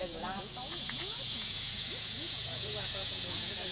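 A steady high hiss that grows a little louder about a second in, with people talking in the background.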